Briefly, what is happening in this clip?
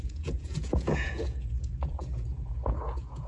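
Electrical cords and their plugs being handled and pulled.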